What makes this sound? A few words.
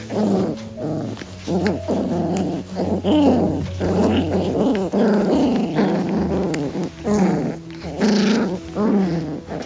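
puppy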